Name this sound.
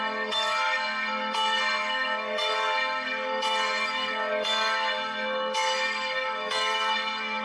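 church bell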